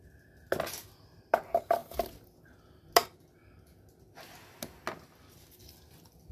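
A metal spoon clinking and scraping against a mixing bowl and metal muffin tin while cake batter is spooned into paper liners: a few scattered light clinks, the sharpest about three seconds in.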